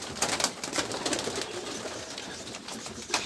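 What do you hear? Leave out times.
Racing pigeons cooing in their loft, with scattered clicks and rustles throughout.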